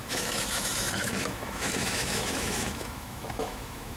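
Handling noise from a plastic model building being moved and turned on a cutting mat: two spells of scraping and rustling, about a second each, followed by a couple of light clicks.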